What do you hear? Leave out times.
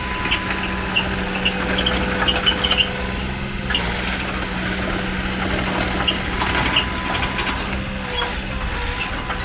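Komatsu PC10-7 mini excavator's 18 hp diesel running steadily as the boom, arm and bucket are worked hydraulically.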